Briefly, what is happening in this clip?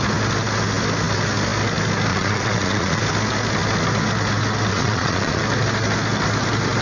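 Powertrac Euro 50 tractor's diesel engine running steadily under load, driving a Jagatjit straw reaper through the PTO, with the reaper's machinery running along with it.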